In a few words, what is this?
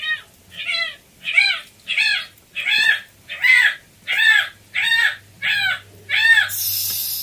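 cat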